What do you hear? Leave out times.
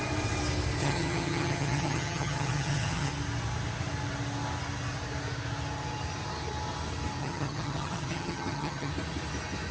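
A freight train passing close by.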